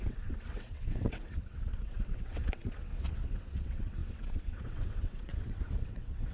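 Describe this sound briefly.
Mountain bike running fast down dirt singletrack: a steady low rumble of wind buffeting the chest-mounted camera's microphone and knobby tyres on the trail, with scattered clicks and rattles from the bike over bumps.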